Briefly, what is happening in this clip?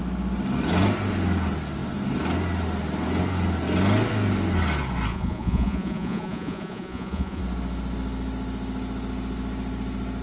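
Honda F22B 2.2-litre four-cylinder engine idling steadily, heard from inside the car's cabin.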